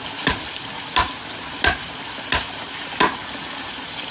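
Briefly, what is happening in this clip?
Chopping into a log by hand.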